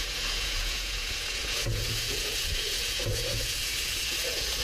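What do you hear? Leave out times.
Vermicelli noodles and prawns sizzling in a hot wok while a wooden spatula stirs them, scraping and knocking softly against the pan now and then.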